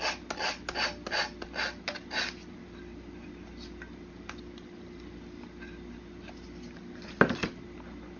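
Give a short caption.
A sanding stick rubbed back and forth along the paper-covered edge of a wooden rat trap, taking off the paper overhang and distressing the edge.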